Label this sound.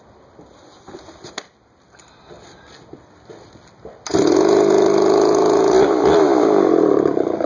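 chainsaw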